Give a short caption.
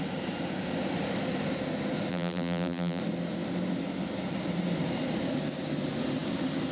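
JCB Fastrac 4220 tractor driving past towing a grain trailer: a steady engine drone mixed with tyre and trailer noise.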